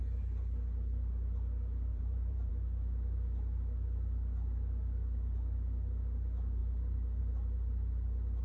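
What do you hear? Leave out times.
Steady low electrical hum with a faint higher buzz, unchanging throughout, from the small speaker wired by aux cord to the portrait display instead of the portrait's soundtrack: something is wrong with the audio setup.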